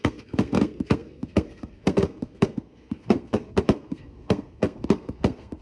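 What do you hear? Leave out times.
Multi-shot fireworks cake firing a rapid, unbroken string of shots.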